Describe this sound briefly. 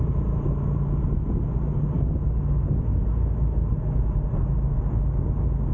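Steady engine and road rumble from a vehicle moving through light city traffic, with a low, even hum underneath.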